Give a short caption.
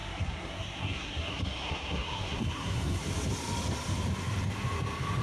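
Northern Class 323 electric multiple unit accelerating away from a station stop. Its traction motors whine, slowly rising in pitch, over a run of low knocks from the wheels on the track.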